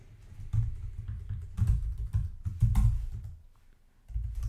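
Typing on a computer keyboard in short bursts of key clicks, with dull low thuds under the keystrokes.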